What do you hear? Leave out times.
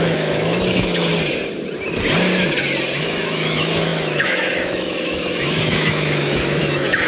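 Electric RC crawler's motor and gearbox whining as it drives, the pitch rising and falling with the throttle.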